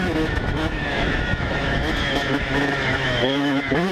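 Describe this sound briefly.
Onboard sound of a KTM 150 SX single-cylinder two-stroke motocross engine being ridden hard, its pitch rising and falling over and over as the rider accelerates, shifts and backs off through the track's corners and straights.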